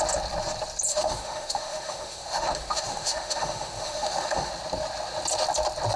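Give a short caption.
Water rushing and splashing along the hull of a Cherub sailing skiff moving fast through choppy water, heard from on deck.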